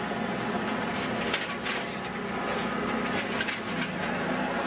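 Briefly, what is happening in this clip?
Tree baler running with a steady motor hum, with scattered rustling and clicking as trees are pushed through its netting ring.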